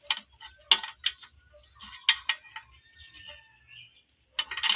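Irregular light metallic clicks and taps as a replacement oxygen sensor is fitted by hand into the exhaust, with a short cluster of clicks near the end.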